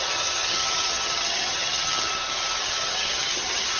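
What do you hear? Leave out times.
Roomba robot vacuum running on a wooden floor.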